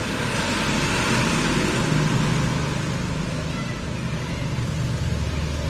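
Road traffic noise: a steady hiss with the low drone of vehicle engines, a heavier engine drone building about four and a half seconds in.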